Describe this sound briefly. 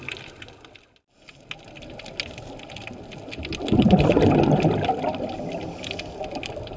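Scuba regulator breathing heard through an underwater camera housing.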